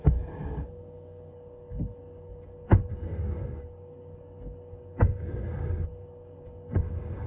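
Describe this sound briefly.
Embroidery needle punching through thin canvas stretched in a hoop.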